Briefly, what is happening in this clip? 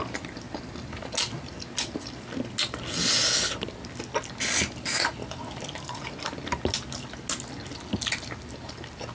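Close-up mouth sounds of people eating saucy chicken feet adobo by hand: wet chewing, biting, lip smacking and finger sucking, heard as irregular sticky clicks and smacks.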